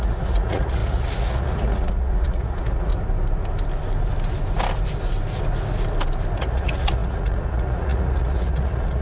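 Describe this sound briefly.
Inside a car's cabin, a steady low rumble of engine and road noise as the car drives slowly.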